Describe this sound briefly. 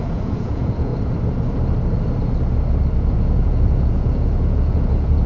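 Caterpillar C13 six-cylinder diesel of a NABI 416.15 transit bus, heard from the rear of the cabin while the bus is driven.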